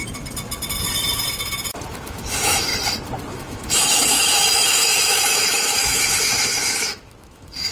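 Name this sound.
wood lathe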